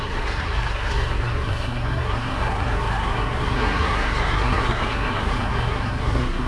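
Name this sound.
tractor engine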